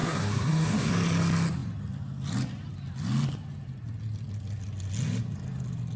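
Mega truck's engine at hard throttle for the first second and a half, then dropping back and blipped three times, each a short rise and fall in pitch.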